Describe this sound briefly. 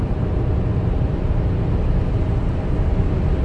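Steady road and engine noise of a car driving at motorway speed, heard from inside the cabin.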